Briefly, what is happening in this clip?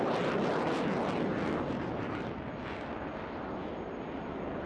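An EF-18A Hornet's two General Electric F404 jet engines: a continuous jet roar as the fighter flies its display.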